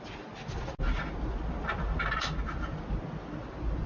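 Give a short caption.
A short clatter and a few light knocks as the board and tools are handled.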